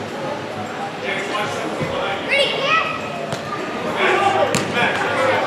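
A soccer ball struck hard once, a sharp thump about four and a half seconds in, with a fainter knock shortly before, in a large indoor hall over the voices of players and spectators.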